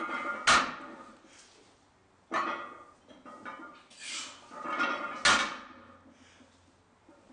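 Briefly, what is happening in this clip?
Heavily loaded barbell being deadlifted for repeated reps at 435 lb.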